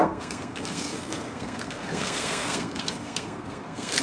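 Handling noise from unpacking a microwave oven: a short sharp sound at the start, then packaging rustling and scraping with small knocks.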